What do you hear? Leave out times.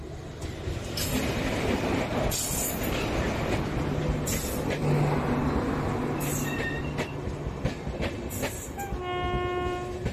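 An Indian Railways electric-hauled passenger train approaching and passing close by.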